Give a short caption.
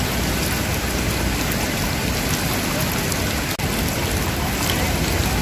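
Swimming-pool water splashing and trickling in a steady, even rush, with no single splash standing out.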